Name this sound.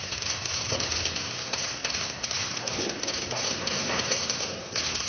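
welding arc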